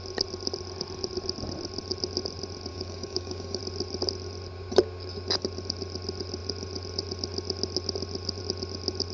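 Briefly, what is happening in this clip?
Hard disk drive with a physically damaged disk assembly, running with a steady mechanical buzz and rapid fine ticking. There is an occasional sharp click.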